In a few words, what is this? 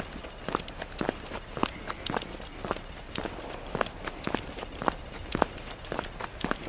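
footsteps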